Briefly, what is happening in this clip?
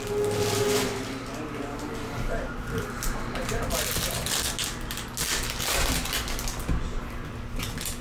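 Clear plastic pack wrappers crinkling as packs of baseball cards are opened, mixed with the rustle and slide of cards being handled, in irregular short crackles.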